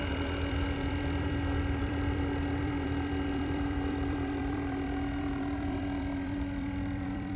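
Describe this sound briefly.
Electric-powered 800-size scale UH-1D Huey RC helicopter in flight: a steady hum and whine from its motor and rotor, fading gradually as it flies away.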